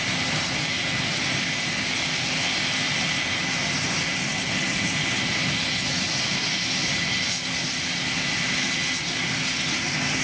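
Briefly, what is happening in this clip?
US Navy MH-60S helicopter's twin turboshaft engines and rotors running steadily while it sits on the ground.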